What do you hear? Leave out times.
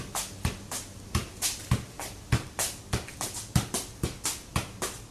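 Football being juggled on the foot.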